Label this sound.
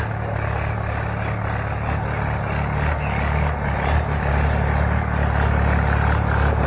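engine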